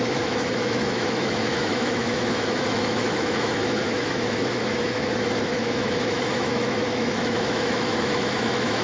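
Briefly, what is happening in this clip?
Metal lathe running with a cutoff tool cutting a shallow flat groove into a spinning metal sleeve: a steady whine over a rushing hiss and low hum.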